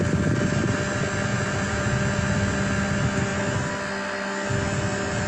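Small rechargeable tripod fan running on its low setting: a steady motor hum with a few clear tones over the rush of the spinning blades.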